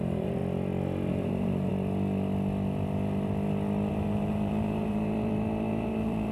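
Suzuki Satria FU single-cylinder four-stroke motorcycle engine, bored out to 200cc, running steadily at cruising speed, heard from the rider's seat. Its note creeps slightly higher toward the end.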